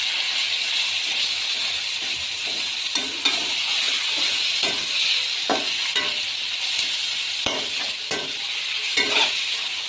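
Minced meat and sliced onions frying in oil in a metal pot: a steady sizzle with irregular scrapes and knocks as a spoon stirs the mince against the pot.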